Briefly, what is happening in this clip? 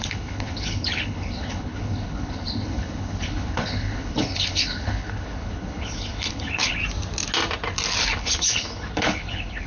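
Plastic and foil candy wrappers crinkling and tearing as they are opened by hand, with sharp clicks and taps from plastic candy containers.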